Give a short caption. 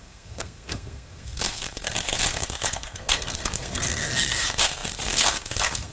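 Foil wrapper of a trading-card pack being torn open and crinkled.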